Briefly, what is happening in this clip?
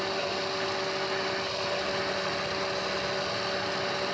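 Power washer running steadily, its motor giving a constant hum while the water jet hisses against the Jeep.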